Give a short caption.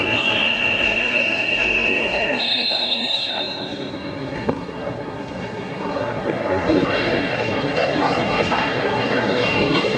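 Whistle blasts in a large gym over a steady din of voices and shouting.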